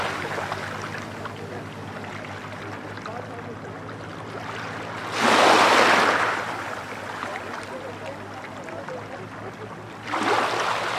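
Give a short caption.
Small sea waves washing onto the shore, each one a swell of rushing hiss that rises and falls.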